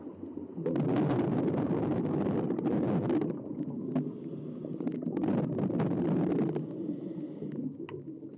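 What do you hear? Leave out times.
A scuba diver's own breathing through the regulator underwater.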